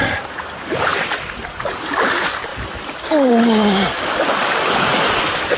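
Seawater splashing and sloshing around a swimmer trying to climb out over a slippery submerged slab. About three seconds in, a man gives a loud groan that falls in pitch.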